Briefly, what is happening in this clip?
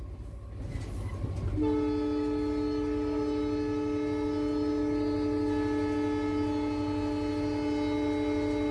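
EMD GT46PAC (WDP4) diesel-electric locomotive's air horn, heard from inside the cab over the steady rumble of the engine and wheels.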